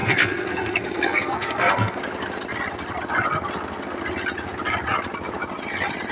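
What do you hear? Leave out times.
Small stationary engine driving a drum concrete mixer, running steadily with an even hum throughout, with a few knocks and indistinct voices over it.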